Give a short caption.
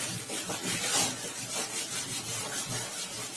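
Whiteboard eraser rubbing across a whiteboard.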